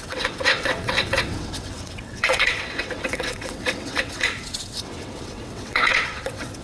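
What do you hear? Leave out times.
Lug nuts being threaded onto the wheel studs by hand: light metallic clicks and rattles.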